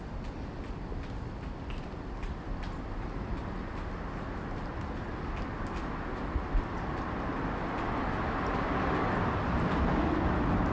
Starbeck Ave, Newcastle upon Tyne, UK - Rain, birdsong, Starbeck Avenue
Walking Festival of Sound
13 October 2019
Rain and quiet birdsong.